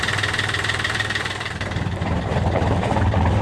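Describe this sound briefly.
Starboard Yanmar marine diesel starting: a steady high beep from the key-on alarm buzzer.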